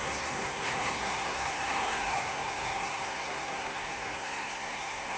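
Cordless battery-powered pressure washer running steadily, its small motor humming under the hiss of the water jet spraying onto a motorcycle.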